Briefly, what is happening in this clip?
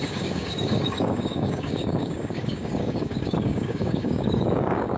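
Caterpillar crawler bulldozer working: its diesel engine runs under load while the steel tracks clank and squeal with a steady high-pitched tone.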